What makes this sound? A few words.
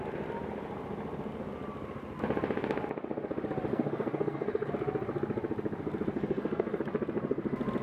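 helicopter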